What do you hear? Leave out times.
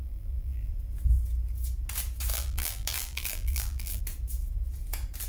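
A tarot deck shuffled by hand, overhand.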